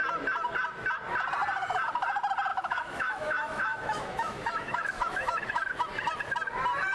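Two turkey calls played together, a friction pot call scraped with a striker and a call blown at the mouth, imitating wild turkeys in rapid, stuttering runs of notes.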